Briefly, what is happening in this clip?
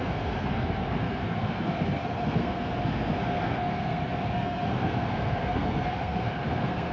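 Electric passenger train running along the track, heard from inside the carriage: a steady rumble and hiss with a faint whine that rises slowly in pitch.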